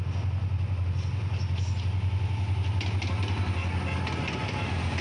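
HGMU-30 diesel-electric locomotive passing close under power while accelerating away from a station stop, its engine giving a deep, steady, pulsing throb. From about three seconds in, sharp clicks of the wheels over the rail joints join it.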